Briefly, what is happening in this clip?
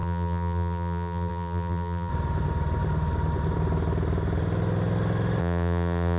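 Yamaha TRX850's parallel-twin engine running hard on the road.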